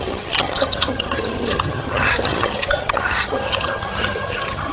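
Child eating from a porcelain bowl with wooden chopsticks: scattered light clicks of the chopsticks against the bowl and soft chewing.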